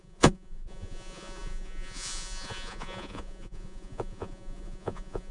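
A sharp click, then a car door's power window motor running as the glass moves, with a few light clicks and creaks along the way.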